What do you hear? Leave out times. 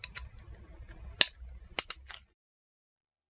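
Small screwdriver working on a plastic Schuko socket coupling: a handful of sharp clicks and taps of metal on plastic.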